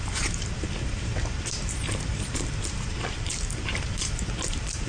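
A person chewing a mouthful of instant fried noodles: faint, with small wet mouth clicks at irregular intervals.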